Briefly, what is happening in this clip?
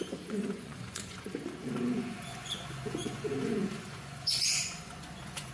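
Domestic pigeons cooing in low, rolling phrases, with scattered light taps.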